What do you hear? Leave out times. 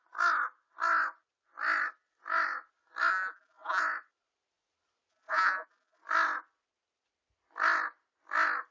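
Large-billed crow cawing.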